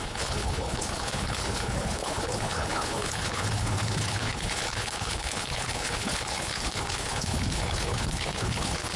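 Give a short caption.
A burning boat crackling and popping with many sharp snaps, over a steady low rumble.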